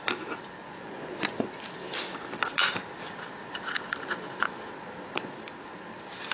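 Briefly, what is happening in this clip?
Small plastic toy figures and props being handled by hand.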